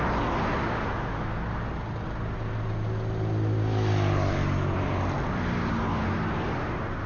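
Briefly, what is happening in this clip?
A car driving in traffic: steady engine and road rumble.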